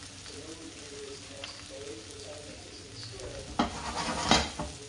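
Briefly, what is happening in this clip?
Onion and celery sizzling in a frying pan as they are stirred with a spatula.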